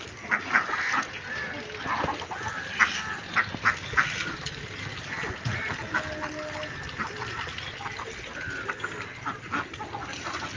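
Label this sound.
duck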